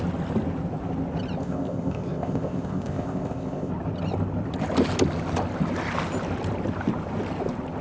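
Small motorboat's engine running steadily under way, with wind buffeting the microphone and water rushing along the hull. A few sharp knocks come about five seconds in.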